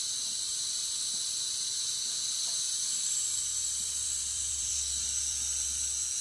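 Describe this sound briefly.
Eastern diamondback rattlesnake rattling its tail: a loud, steady, high dry buzz that goes on without a break.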